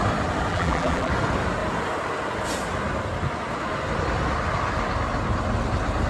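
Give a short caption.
Heavy diesel engines of earthmoving machinery, a bulldozer and dump trucks, running steadily.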